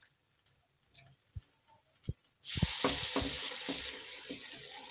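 A few faint spoon taps, then about two and a half seconds in a steady hiss starts suddenly with a few knocks and slowly fades: suji appe batter sizzling as it is spooned into the hot, oiled cavities of a nonstick appe pan.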